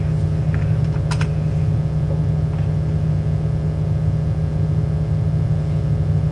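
A few faint, scattered computer keyboard clicks over a steady low hum.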